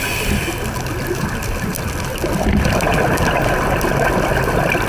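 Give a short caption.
Underwater ambience recorded by a diver's camera.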